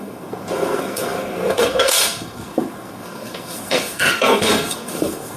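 Kenwood Chef stand mixer being handled. There is a clatter about one and a half seconds in, then a stainless steel mixing bowl clanks and scrapes as it is set down and seated on the mixer's base. The motor is not running.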